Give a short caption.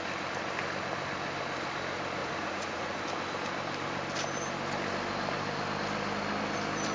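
A motor vehicle engine running steadily amid street noise.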